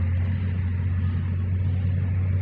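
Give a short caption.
Steady, loud low rumble that holds an even level throughout, with a few faint ticks over it.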